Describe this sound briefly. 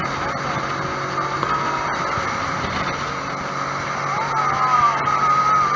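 Sea-Doo boat's engine running at a steady cruise with a constant drone, over the rush of water past the hull.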